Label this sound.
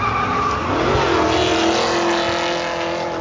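car exhaust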